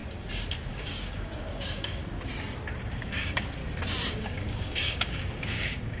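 City street ambience with a steady low traffic rumble and the walker's footsteps on the pavement as regular scuffing steps, with two sharp clicks in the second half.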